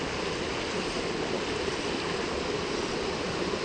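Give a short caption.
Small mountain stream running over rocks and gravel.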